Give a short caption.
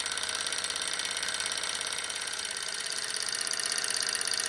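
Small SunnyTech hot-air Stirling engine running at speed.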